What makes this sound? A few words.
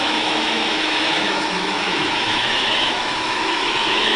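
RC truck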